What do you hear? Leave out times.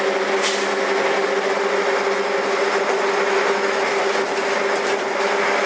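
Karosa B941 articulated city bus heard from on board while driving: a steady engine and drivetrain drone with humming tones that shift in pitch.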